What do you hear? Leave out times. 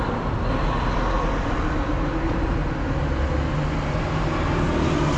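Road traffic noise with cars passing, heard from a moving bicycle, with wind rumbling on the microphone.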